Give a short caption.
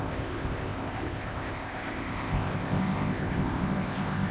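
A crane's engine running steadily under load while lifting.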